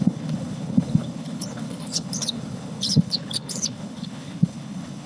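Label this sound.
monkey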